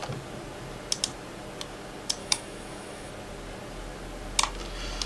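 Computer mouse buttons and keyboard keys clicking: about seven short, separate clicks spread out, with no regular rhythm.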